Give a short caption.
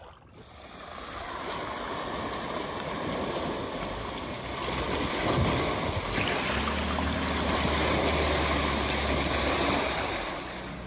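Jeep Wrangler wading through a shallow river, water rushing and splashing around its tyres.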